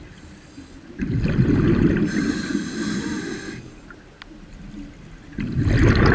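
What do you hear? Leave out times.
Scuba diver breathing through a regulator underwater.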